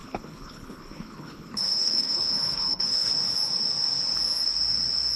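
Night insects singing in one loud, steady, high-pitched trill that comes in about two seconds in, over a soft steady rush of a river. Before it, only faint clicks.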